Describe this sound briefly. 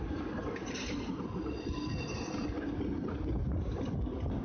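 Vintage PCC electric streetcar passing close by on street tracks: the steady rumble of its steel wheels on the rails.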